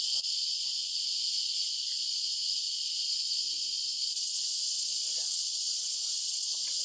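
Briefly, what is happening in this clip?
Loud, steady, high-pitched chorus of insects.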